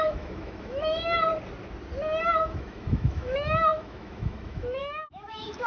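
Woman's voice repeating one short sung call about once a second, each call rising and falling in pitch, a playful chant to a baby.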